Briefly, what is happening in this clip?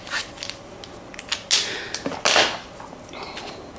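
Acrylic paint marker tip dabbing and scraping on sketchbook paper in short, irregular, scratchy strokes.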